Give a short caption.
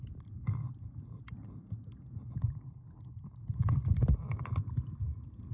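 Underwater sound picked up by a phone held below the surface: a muffled low rumble and gurgling of moving water that swells and fades, with scattered sharp clicks.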